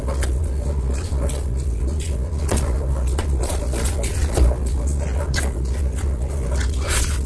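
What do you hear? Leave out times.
Close-miked chewing of a mouthful of pizza: a string of soft, wet mouth clicks and smacks.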